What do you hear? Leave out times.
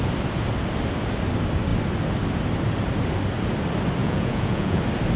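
Large ocean surf breaking and washing up over a sandy beach close by, a steady rushing wash.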